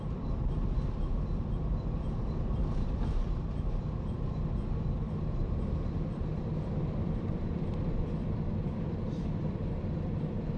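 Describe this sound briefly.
Diesel railcar heard from inside its passenger cabin: the diesel engine's steady drone mixed with the rumble of the wheels on the track as the train runs along.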